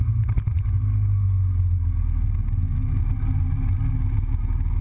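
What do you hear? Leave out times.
Yamaha motorcycle engine running as the bike is ridden along the street, its pitch rising and falling as it speeds up and shifts.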